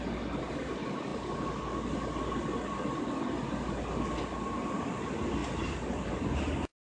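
Interior running noise of a 1996 Breda LRV2 light rail car: a steady rumble of wheels on track with a faint steady whine in the middle seconds. The sound cuts off abruptly near the end.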